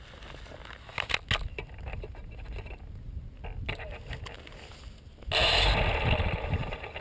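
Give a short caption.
Quadcopter electric motors and propellers starting up.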